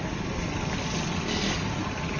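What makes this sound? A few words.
ambient noise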